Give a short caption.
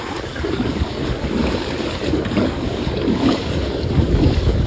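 Sea water sloshing and splashing as horses wade through the shallows, with wind gusting on the microphone.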